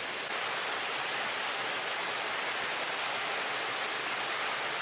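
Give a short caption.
Waterfalls and cascading streams: a steady rush of falling water.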